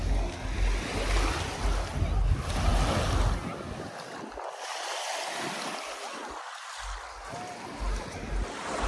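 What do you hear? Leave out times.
Small sea waves washing against a rocky shoreline, swelling and falling.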